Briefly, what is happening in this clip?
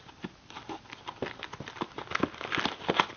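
Insole packaging crinkling and tearing as it is unwrapped by hand.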